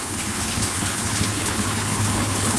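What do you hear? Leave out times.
Steady rain hissing, with an intercity coach approaching on the wet toll road.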